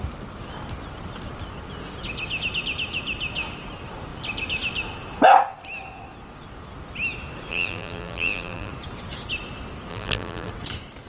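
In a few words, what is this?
dog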